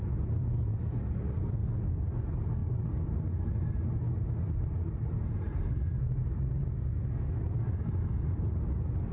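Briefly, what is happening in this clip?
Steady low road and engine rumble inside a moving car's cabin.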